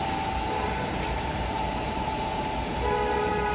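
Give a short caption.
Steady hum of running machinery with a constant high whine and a low rumble.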